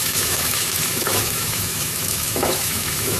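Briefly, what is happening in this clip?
Chopped onion, curry leaves and green chilli sizzling steadily in hot oil in a stainless steel pan.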